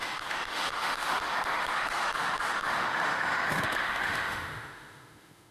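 A few people clapping and applauding, one set of claps standing out at about four a second; the applause dies away about five seconds in.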